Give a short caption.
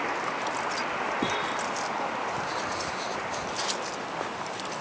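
Footsteps on pavement while walking across a street, with a few small clicks over a steady hiss of outdoor street noise.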